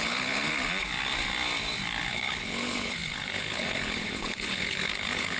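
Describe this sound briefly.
Dirt bike engine running under load and revving up and down with the throttle over a rough dirt trail, heard from the rider's helmet camera with wind and rattle.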